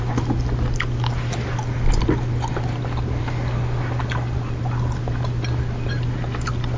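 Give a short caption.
Close-miked mouth sounds: scattered wet clicks, smacks and chewing, heard over a steady low hum.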